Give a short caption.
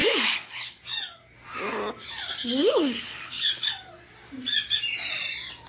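Scarlet macaw vocalizing in several bursts with short gaps.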